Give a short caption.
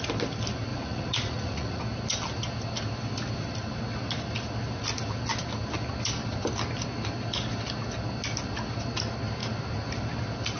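Close-miked chewing of rice and sausage: soft wet mouth clicks and lip smacks at irregular intervals, over a steady low hum.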